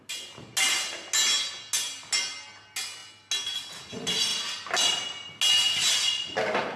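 Steel training swords clashing in a sword-and-buckler bout: a rapid series of about ten sharp, ringing clangs of blade on blade, with a duller knock near the end.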